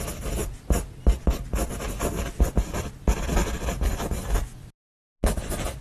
Sound effects > Objects / House appliances
Pencil write fast
Pencil scribbles/draws/writes/strokes fast.
pencil, write, draw